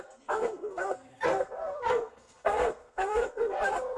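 Coonhounds barking treed, a rapid run of loud barks, about two a second, with some calls overlapping, the sign of a raccoon held up a tree.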